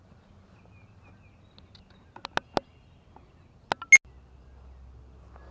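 Tin cans knocking and being set down close by: three sharp knocks about two and a half seconds in, then three more a second and a half later, the last a loud metallic clink with a brief ring.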